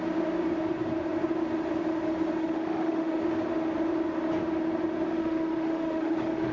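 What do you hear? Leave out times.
Steady, loud hum of the BC Ferries vessel MV Salish Eagle's shipboard machinery: a constant drone with one strong mid-pitched tone and a fainter tone above it.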